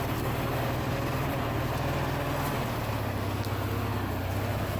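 Flat-fender Willys Jeep's four-cylinder engine running steadily at low speed as the Jeep drives slowly over grass, its pitch dropping a little about three seconds in.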